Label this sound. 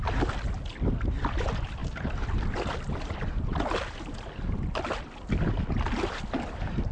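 canoe paddling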